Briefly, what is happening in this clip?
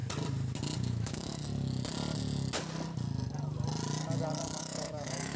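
Sport motorcycle engine idling steadily while the bike stands still.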